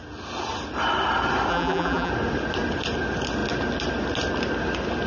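Small plastic Tajin seasoning packet crinkling in the hands as it is handled: a handful of short, sharp crinkles and ticks over a faint steady hiss.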